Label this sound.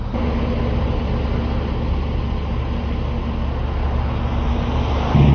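truck engine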